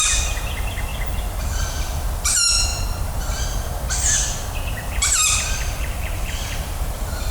Schloßpark Buch, Berlin, Deutschland - park ambience /w Tawny owl and Nightingale
Schloßpark Berlin Buch, park ambience at night, young Tawny owls calling, a Nightingale in the background, and distant traffic noise. At 2:30 an adult is calling, and the kids are getting excited, jumping around in the trees. What to expect from city's nature?
(Sony PCM D50, DPA4060)
Wiltbergstraße, Berlin, Germany, 6 May, ~23:00